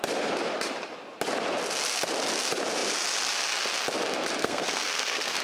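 Fireworks from a cake battery bursting overhead: two sharp bangs about a quarter second and one and a half seconds in, then an unbroken run of bursts and crackling stars.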